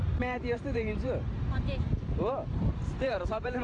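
Speech: a young man talking, over a low steady rumble.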